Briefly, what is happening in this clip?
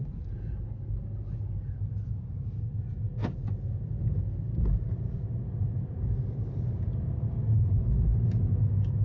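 Car driving.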